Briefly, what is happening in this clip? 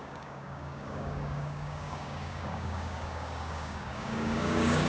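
Unsupercharged 5.0 V8 of a Ford F-150 Shelby Super Snake at full-throttle acceleration. The truck closes in with its engine note rising in pitch and getting louder.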